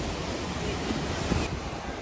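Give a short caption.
Ocean surf breaking and washing in a steady roar of noise, with wind rumbling on the microphone.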